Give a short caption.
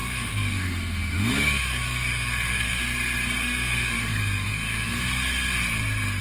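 Engine of an off-road side-by-side buggy heard from its open cockpit while driving a dirt forest track.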